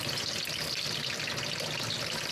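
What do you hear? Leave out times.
Red onion slices frying in hot oil in a wok, with a steady sizzle full of small crackles and pops, and a few sharp taps of metal tongs against the pan.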